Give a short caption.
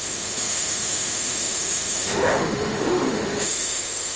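FEBA 2L 200 lathe log slitter running, a steady high hiss as its circular blades cut a log of adhesive tape into rolls.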